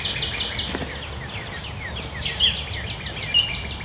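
A small songbird singing rapid trills of dry chip notes, about nine notes a second: one trill ends about a second in and another begins shortly after and runs on.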